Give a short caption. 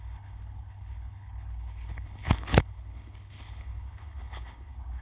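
A power tiller's diesel engine running nearby as a steady low throb.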